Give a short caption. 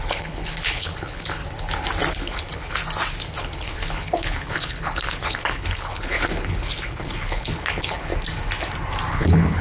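Three-week-old Border Collie puppies lapping and chewing soft weaning mousse from a shared dish: many faint small clicks and smacks.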